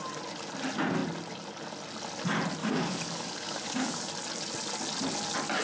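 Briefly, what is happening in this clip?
Pot of mutton curry cooking on the heat.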